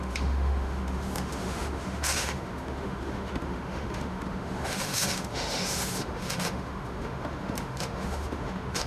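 Close-miked slurping and chewing of sauced instant noodles eaten with chopsticks: a handful of short, hissing slurps, the loudest about halfway through.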